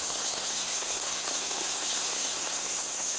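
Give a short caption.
Cut-up aluminum hard-drive platters fizzing vigorously in acid in a glass bowl: a steady crackling hiss of bubbles as the aluminum dissolves.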